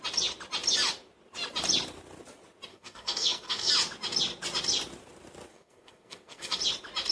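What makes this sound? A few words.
zebra finch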